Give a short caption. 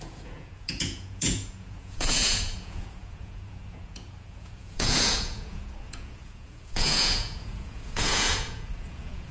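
Hammer striking the spine of an AEB-L steel knife blade to drive its edge through a 10 penny nail set in a wood block, a chop test of the edge's toughness.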